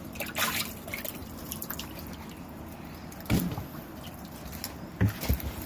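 Scattered splashes and drips of water as live tilapia flap in a shallow tub and a hand reaches in among them, the loudest splash a little past halfway through.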